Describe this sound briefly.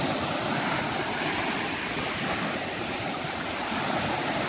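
Sea surf breaking and washing up the beach in a steady rush, with wind buffeting the microphone.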